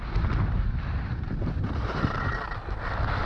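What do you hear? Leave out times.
Wind buffeting a helmet-mounted action camera's microphone during a ski run, mixed with skis sliding and scraping over hard-packed snow.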